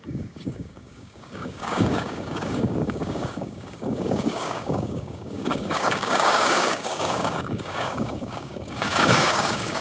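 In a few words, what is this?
skiing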